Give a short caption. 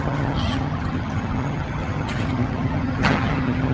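Street traffic noise: a steady low rumble and hum.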